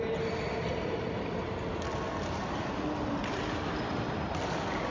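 Large indoor sports hall between badminton rallies: a steady hiss of room noise with a few short soft knocks, about two, three and a half and four and a half seconds in.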